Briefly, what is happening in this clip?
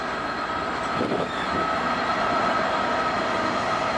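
DB red Class 66 diesel locomotive, with its EMD two-stroke V12 engine, hauling a train of coaches past along the platform. Wheels click over rail joints and points.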